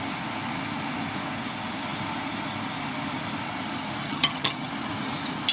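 Pot of legumes at a rolling boil on a gas stove, bubbling steadily, with a few light clicks of a wooden spoon against the pot near the end. The sound cuts off suddenly just before the end.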